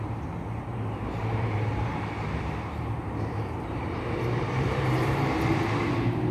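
Steady low engine hum of a motor vehicle, growing louder through the middle and easing near the end.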